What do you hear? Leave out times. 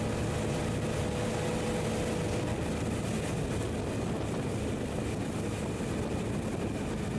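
Motorboat engine running steadily at speed, its note shifting slightly a couple of times, over a constant rush of wind and water noise.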